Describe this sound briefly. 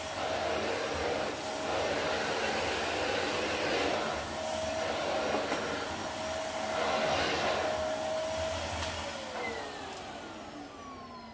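Dyson vacuum cleaner running.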